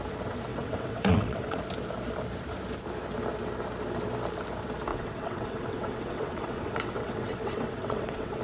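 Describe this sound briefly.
A pot of azuki beans simmering, bubbling steadily, while a metal ladle skims off the scum.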